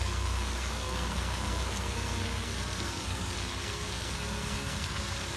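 Floating pond aerator fountain spraying, its falling water making a steady hiss, with a low rumble underneath that dies down about halfway through.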